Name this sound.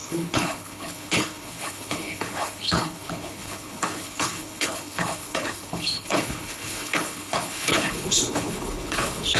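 spoon in pan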